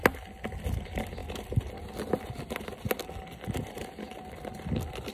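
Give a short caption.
Electric unicycle tyre rolling along a dirt forest trail, crackling and crunching over dry leaves, twigs and grit, with a few sharp knocks from bumps.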